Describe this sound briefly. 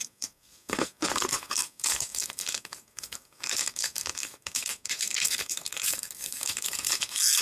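Trading-card booster pack wrapper crinkling and tearing as it is ripped open, in several runs of rustling bursts.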